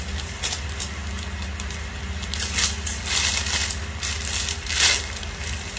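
Clothing fabric rustling as garments are pulled off over the head and stepped out of, in a few short rustles over a steady low hum.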